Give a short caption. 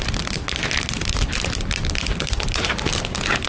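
Campfire of small dry sticks crackling, a dense irregular stream of sharp snaps with a few louder pops.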